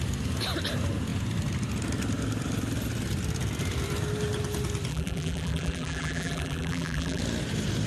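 A procession of motorcycles riding slowly past one after another: a steady blend of engine rumble, with single bikes swelling and fading as they pass.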